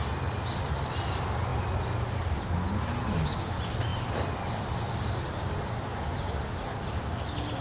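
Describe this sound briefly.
Outdoor ambience: a steady high-pitched insect drone with scattered faint chirps of small birds over a steady low rumble.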